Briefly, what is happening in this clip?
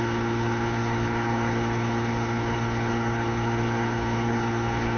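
1998 Trane XL1800 5-ton heat pump running steadily in its defrost cycle, reversed into cooling mode, with a constant mechanical hum from its reciprocating compressor. The defrost has run unusually long, which the owner takes for demand defrost that will not stop until all the ice is off the coil.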